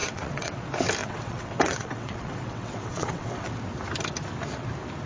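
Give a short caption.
Plastic push-in plugs and bolts being refitted to a plastic engine-bay cover: scattered sharp clicks and snaps.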